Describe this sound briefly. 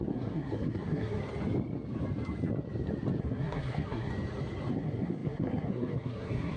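Fishing boat running at sea, its engine noise mixed with wind buffeting the microphone and water rushing along the hull.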